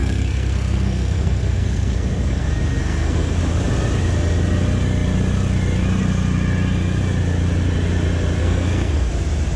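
Can-Am Outlander ATV engine running steadily as the quad drives through mud and shallow water, heard from the rider's seat.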